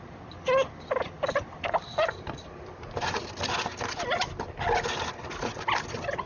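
White packing-foam blocks squeaking and rubbing against each other and the wooden crate as they are pulled out: several short squeaks in the first half, then denser scraping and rustling.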